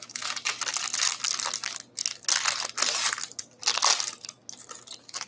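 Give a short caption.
Plastic wrapper of a baseball card pack being torn open and crumpled by hand, an uneven run of loud crinkling and tearing.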